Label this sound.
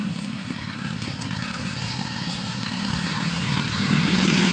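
engine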